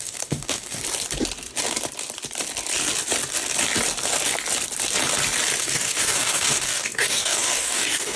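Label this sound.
plastic wrap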